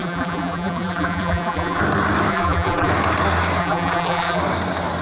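Garden-railway model Class 170 Turbostar train running past on outdoor track, with a low steady hum and a run of light clicks from the wheels over the track. It grows louder about one and a half seconds in as the train passes close, then eases off.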